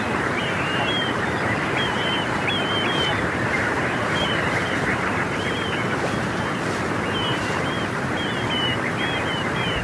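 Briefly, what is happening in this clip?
Open-country ambience: a steady rushing noise with many short, high bird chirps repeating throughout.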